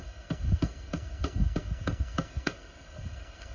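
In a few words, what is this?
axe rehafting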